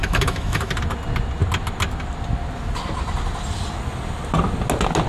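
Clicks and knocks of a gas-pump fuel nozzle being handled after refuelling, ending with several loud sharp clacks as the nozzle is hung back in the pump's holster near the end.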